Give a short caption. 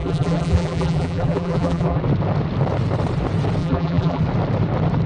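Steady wind rush buffeting the microphone as an electric motorcycle rides along at road speed, with no engine note to be heard, only an even, deep rushing noise.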